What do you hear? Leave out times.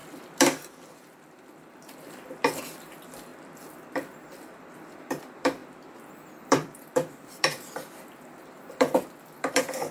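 Wooden spatula stirring chopped vegetables in a metal pan, knocking and scraping against the pan at irregular intervals, about a dozen times.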